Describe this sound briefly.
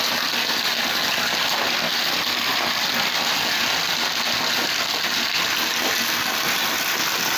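Water gushing and spattering steadily onto the surface of a stocked fish tank.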